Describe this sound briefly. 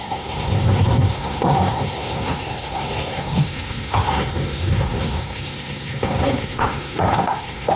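Kitchen tap running into a sink while dishes are washed by hand, with clinks and knocks of dishes being handled at irregular moments through the running water.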